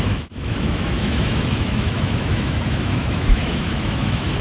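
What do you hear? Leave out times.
Rainbow runner fillet sizzling steadily on a very hot grill, with wind rumbling on the microphone.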